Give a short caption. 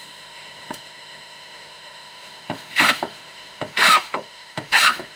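Metal hand plane shaving a pine block.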